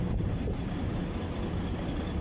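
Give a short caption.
Steady low rumble of background noise in a truck workshop.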